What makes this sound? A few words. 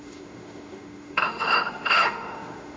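pot and utensils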